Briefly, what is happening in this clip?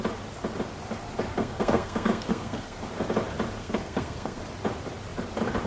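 Soft rain.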